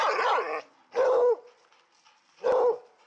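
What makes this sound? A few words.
dog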